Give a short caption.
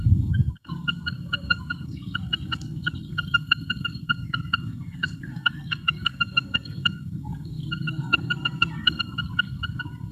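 Female common quail calling: short, quick notes repeated in runs of several, over and over, with a steady low rumble underneath.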